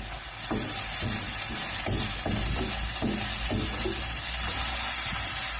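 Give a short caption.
Tomato, garlic and onion sauce sizzling steadily in a glazed clay tagine pan, with a wooden spatula stirring it and knocking and scraping against the pan now and then.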